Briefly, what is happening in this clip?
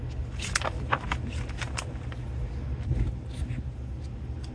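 Plastic vapour-barrier sheeting crinkling and a cardboard template being handled and scratched over, as a fan-housing outline is traced with a marker.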